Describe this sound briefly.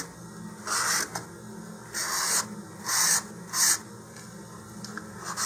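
Small piece of 120-grit sandpaper rubbed on a glassine-finished paper rocket body tube, scuffing off the shiny finish so the fin glue will hold.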